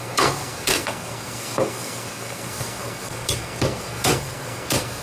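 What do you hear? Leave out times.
Heavy Chinese cleaver chopping roast meat on a thick round wooden chopping block.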